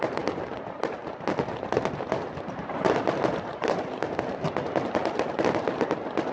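Fireworks display: a rapid, irregular stream of sharp bangs and crackles from aerial shells bursting, thickest in flurries about halfway through and again near the end.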